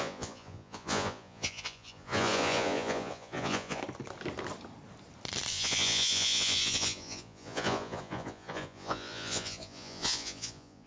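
Plastic bag of airsoft BBs rustling and crinkling as it is handled, loudest in the middle. Small clicks follow as BBs are pressed by hand into a WE Glock 26 gas pistol magazine, with one sharper click near the end.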